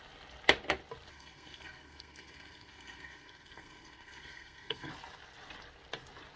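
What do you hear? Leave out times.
Sliced döner kebab meat and vegetables sizzling faintly in a granite-coated pot as they are stirred with a wooden spatula, with a few sharp knocks of the spatula against the pot.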